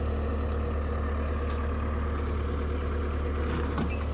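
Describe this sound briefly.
Cat 257B compact track loader's diesel engine running steadily at idle, heard from inside the operator's cab, with a deep, even hum.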